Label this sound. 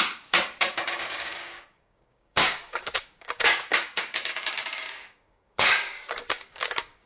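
air rifle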